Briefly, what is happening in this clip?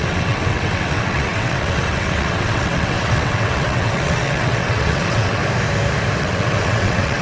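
Boeing 737's twin jet engines at taxi idle: a steady rush with a high whine over a low hum, growing slightly louder as the jet taxis in.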